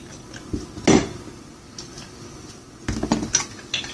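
Kitchen utensils handled on a counter: a sharp knock about a second in, then a short rattle of clinks near the end.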